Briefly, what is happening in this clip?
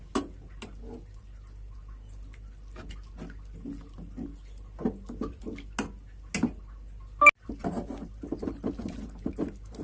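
Spoon stirring and scraping thick rice-flour paste in a stainless steel saucepan, with scattered clinks against the pan.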